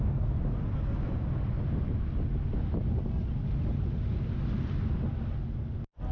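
Wind buffeting the microphone on a moving jet ski, over a steady low hum from the watercraft's engine and the wash of the water.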